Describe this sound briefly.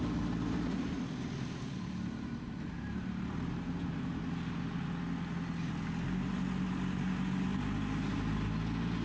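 JCB 3DX backhoe loader's diesel engine running as the machine levels soil with its front bucket.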